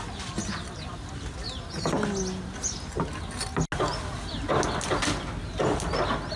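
Cleaver chopping quail on a wooden chopping block: a string of sharp, irregular chops, most of them in the second half. Birds chirp in the background.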